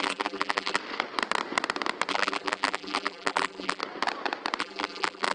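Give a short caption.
Fireworks display.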